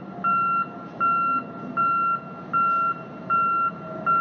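Box truck's back-up alarm beeping in reverse: one high tone repeated evenly, about four beeps every three seconds, over the low running of the truck's engine.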